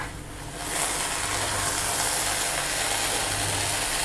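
Vermicelli upma sizzling in a hot kadai as it is stirred with a wooden spatula: a steady hiss that starts about a second in and holds level.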